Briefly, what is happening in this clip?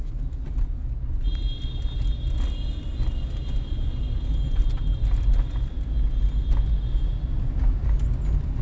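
Steady low rumble of a car's engine and tyres heard from inside the cabin while driving.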